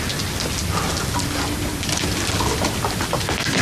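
Hanging metal chain being tugged: scattered light clicks and rattles, with a quick cluster of sharper clinks near the end.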